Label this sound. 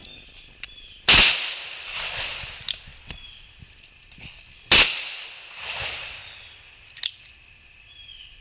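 revolver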